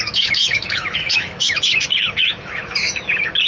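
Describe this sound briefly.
Budgerigars chirping: a continuous stream of short, high, rapid chirps in bursts, with a few soft low thumps.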